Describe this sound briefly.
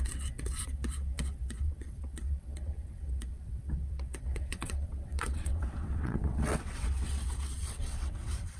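Scattered light clicks and short scrapes of small plastic model parts and hand tools being handled on a workbench, over a steady low hum.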